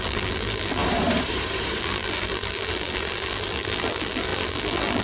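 Mutton frying in oil in an open pressure cooker, a steady gentle sizzle, with a low hum underneath.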